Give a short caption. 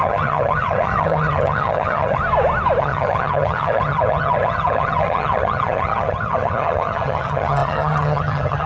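Ambulance siren sounding a fast up-and-down yelp, with a vehicle engine running underneath, its pitch rising and falling.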